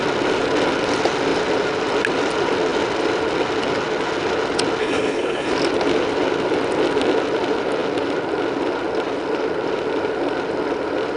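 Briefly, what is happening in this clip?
Steady rushing noise of a bicycle riding along a road: wind and tyre noise.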